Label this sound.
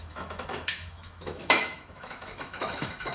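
engine hoist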